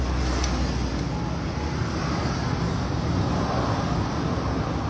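Steady, even outdoor background noise with a deep low rumble, no distinct events.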